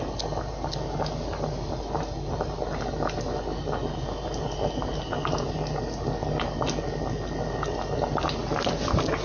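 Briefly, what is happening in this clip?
Curry simmering in a pot, with small pops and bubbling over a steady low hum.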